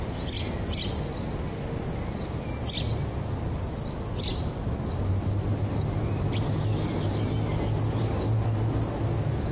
berlin, bergmannstraße: dreifaltigkeitskirchhof II - the city, the country & me: holy trinity graveyard II
cemetery ambience, birds
the city, the country & me: april 24, 2011
Berlin, Germany, 24 April 2011